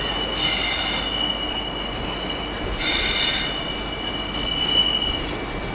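Freight train wagon wheels squealing as the train runs by: a steady high squeal that swells into shriller bursts three times, over a low rolling rumble.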